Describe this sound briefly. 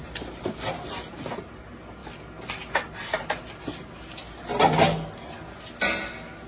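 Short rubbing and scraping sounds with a few clicks as a roll of tape is handled at a workbench.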